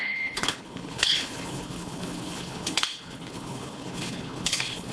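Metal tongs clinking against a metal skillet as spaghetti in a cream sauce is tossed, over a steady sizzle from the pan. A sharp clink at the start rings briefly, and there are a few more clinks spaced about a second or two apart.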